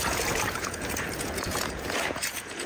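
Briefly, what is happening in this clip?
Shallow river water trickling and splashing.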